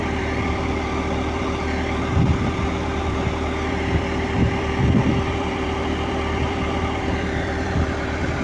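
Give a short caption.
Bucket truck's diesel engine idling steadily with a constant hum, running to power the hydraulic boom.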